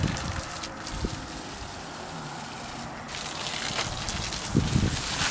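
Water from a garden hose gushing and splashing onto the soil of a potted conifer, steady throughout, with a few low bumps.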